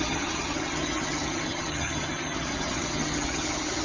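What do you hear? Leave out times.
Wood-Mizer LT35HD sawmill's engine running steadily.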